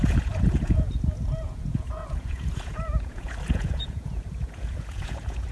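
Wind buffeting the microphone in gusty, uneven low rumbles. Behind it comes a faint series of short, honk-like notes, most of them in the first half.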